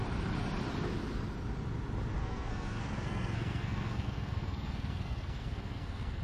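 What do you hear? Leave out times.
Motor scooter being ridden at a steady speed on a wet road: a continuous hum of engine and road noise.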